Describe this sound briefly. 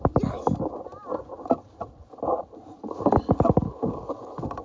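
A child's voice, indistinct and muffled, with on-and-off vocal sounds and exclamations, mixed with short knocks and rustles.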